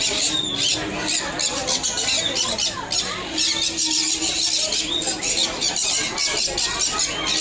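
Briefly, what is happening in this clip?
Many caged birds chattering together: short, high chirps and squeaks overlapping without a break.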